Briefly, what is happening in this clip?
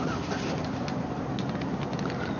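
Footsteps and light irregular clicks and taps on asphalt pavement as two people walk, with faint voices in the background.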